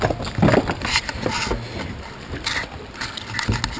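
Scattered knocks and taps inside a small fishing boat, irregular and a second or so apart.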